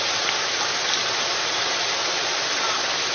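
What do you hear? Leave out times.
Steady, even rushing of water.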